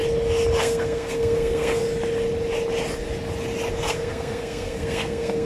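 Footsteps walking on pavement at an even pace, each step a short scuff, over a steady hum that holds one pitch throughout.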